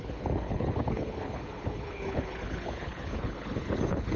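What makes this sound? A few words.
bus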